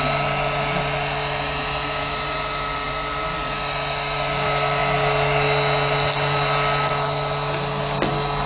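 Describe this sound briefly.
Small electric suction motor running steadily, drawing air and dust through a homemade plastic-bottle dust collector, with a constant hum and whine.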